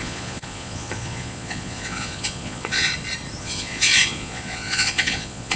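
Oil heating on a hot tawa, crackling in short irregular spurts from about one and a half seconds in, over a steady high-pitched whine.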